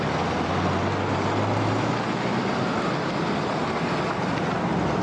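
Steady road traffic noise from cars, with a low engine hum that fades out about one and a half seconds in.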